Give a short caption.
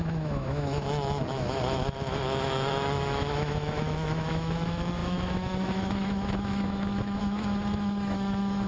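Two-stroke racing kart engine running at high revs.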